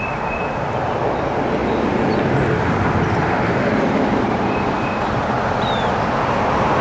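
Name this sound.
vehicle engine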